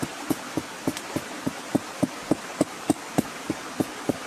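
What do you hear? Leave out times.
A curved hand blade hacking at a thin green stalk.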